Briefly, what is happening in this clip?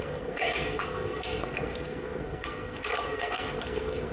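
Hand handling a plastic remote-monitor housing and its coiled flat cable: scattered light clicks and knocks of plastic.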